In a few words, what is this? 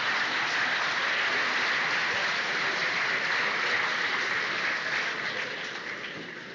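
audience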